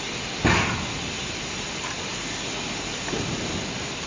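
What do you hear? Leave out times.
Plywood hot press line's roller conveyor and loader running with a steady mechanical hum.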